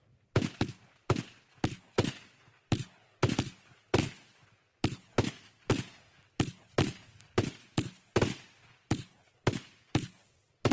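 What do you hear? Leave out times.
Kimbolton Encore 100-shot firework cake firing.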